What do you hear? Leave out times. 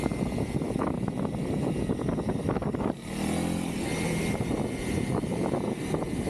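Honda CRF300L dual-sport motorcycle's single-cylinder engine running under way, its engine speed rising and falling.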